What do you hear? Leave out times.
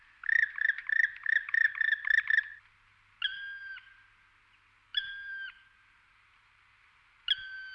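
Male black woodpecker calling.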